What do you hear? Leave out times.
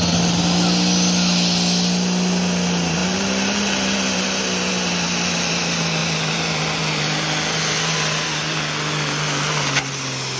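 Diesel semi truck engine at full throttle pulling a weight-transfer sled, its pitch slowly dropping as the load builds and the truck bogs down.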